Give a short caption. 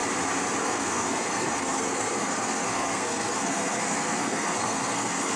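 Electric countertop blender running, mixing a thick corn cake batter with baking powder just added.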